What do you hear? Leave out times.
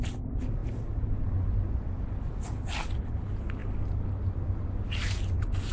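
Clear slime coloured with mixed-in eyeshadow being squeezed and kneaded by hand, squishing in irregular short bursts.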